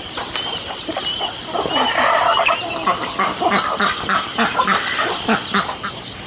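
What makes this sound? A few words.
poultry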